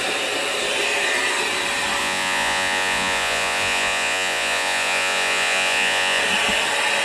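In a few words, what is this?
hiss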